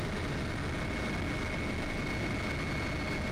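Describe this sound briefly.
Steady loud engine and airflow drone inside a small aircraft's cabin in flight, with a thin steady high tone running above the low drone.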